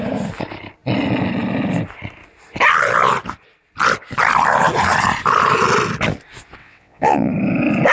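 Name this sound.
dog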